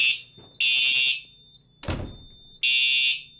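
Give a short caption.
A few light plastic clicks as the push-button station under its cover is worked.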